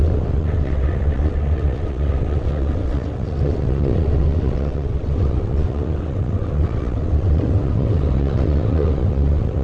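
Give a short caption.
Freight train rolling past with a steady low rumble.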